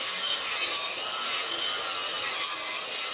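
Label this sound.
mitre saw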